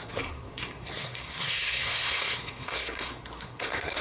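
Small plastic bags of diamond painting drills being handled: light crinkling and small clicks, with a soft rustle lasting about a second, starting about one and a half seconds in.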